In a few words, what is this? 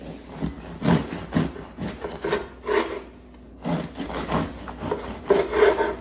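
bread knife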